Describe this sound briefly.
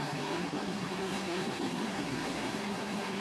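Freight train of covered hopper cars rolling past, with a steady rumble and clatter of steel wheels on rail that keeps up without a break.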